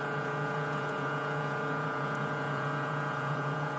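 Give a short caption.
Two-roll rubber mixing mill running steadily while mixing rubber compound, its drive giving a constant mechanical hum with whining tones.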